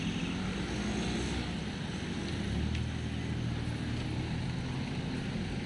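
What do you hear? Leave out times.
Road traffic.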